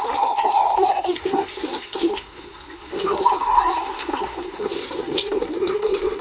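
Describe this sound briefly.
Thin stream of water from a bathroom mixer tap running steadily into a ceramic sink and down the drain, with the splashing dipping briefly a few times.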